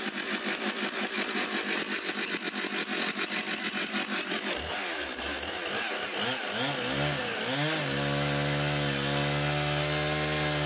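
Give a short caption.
Husqvarna two-stroke chainsaw cutting through a hardwood log with a freshly sharpened chain.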